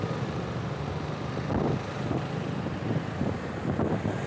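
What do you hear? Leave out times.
Motorcycle engines running in traffic, heard from the rider's own bike with wind on the microphone.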